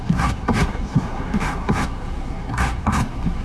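Stiff bristle brush scrubbing dirt and debris out from between the teeth of a Penn Long Beach reel gear, in short scratchy strokes about one or two a second.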